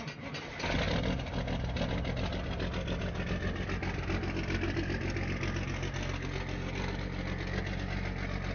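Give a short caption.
Caterpillar 3406B inline-six diesel in a semi truck cold-starting after sitting unused for a while. A few short beeps and a click.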